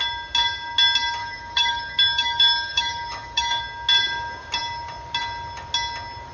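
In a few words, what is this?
crossing bell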